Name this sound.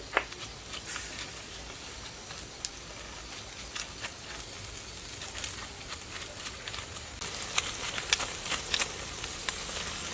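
grilling meat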